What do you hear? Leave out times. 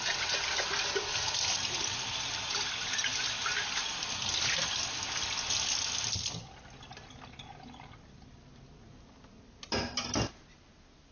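Water from a kitchen tap running into a sink while a soapy bowl is rinsed by hand.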